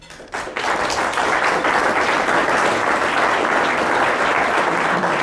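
Audience applauding: many hands clapping together, starting about half a second in and holding steady.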